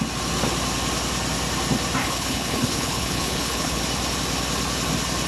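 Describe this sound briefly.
Homemade band sawmill running.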